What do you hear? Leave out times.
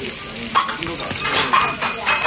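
Diced beef and garlic sizzling on a hot steel teppanyaki griddle, with metal spatulas scraping and clicking against the plate as the meat is stirred.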